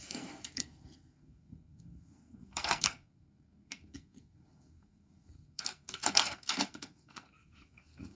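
Hard plastic toys clicking and clattering as they are handled and set down, in short clusters, the densest about five and a half to six and a half seconds in.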